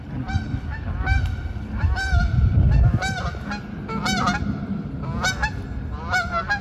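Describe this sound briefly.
Geese honking over and over in short, repeated calls, several overlapping, over a low rumble.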